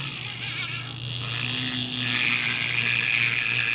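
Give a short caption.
Hand-held pencil grinder with an egg-shaped bit, run at low speed, cutting into the aluminium valve bowl of a Suzuki F6A DOHC turbo cylinder head.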